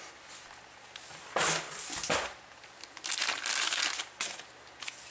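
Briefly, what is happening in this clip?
Thin clear plastic bag crinkling in two short bursts as a paper booklet is worked out of it, with lighter rustles and a few small clicks between.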